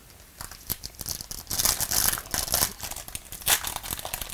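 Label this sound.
card pack wrapper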